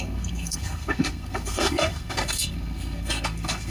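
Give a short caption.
A scatter of faint, short clicks and light knocks, about a dozen, as the steel clamps on the bandsaw blade ends and the work on them are handled.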